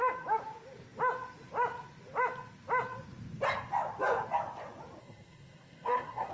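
Dog barking in a series of short, high yaps, about two a second. Two harsher barks come about three and a half seconds in, then a pause, then more yaps near the end.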